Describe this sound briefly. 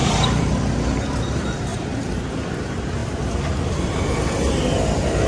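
Street traffic.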